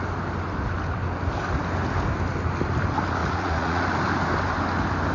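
Steady wash of small lake waves breaking and lapping along the shore, with wind on the microphone.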